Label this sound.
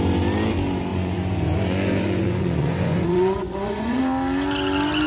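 car engine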